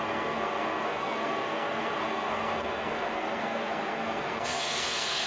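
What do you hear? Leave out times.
Metal lathe running, its four-jaw chuck spinning a small round workpiece, a loud steady machine noise that starts abruptly.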